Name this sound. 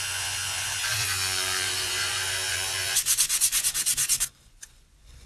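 rotary tool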